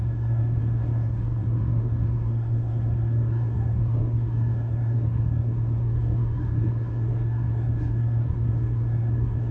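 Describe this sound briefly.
Kishu Railway KR301 diesel railcar's engine running as the car travels, a strong low hum with a steady whine above it, heard from inside the cab.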